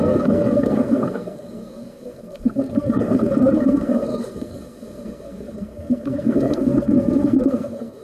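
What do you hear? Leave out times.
Underwater scuba breathing.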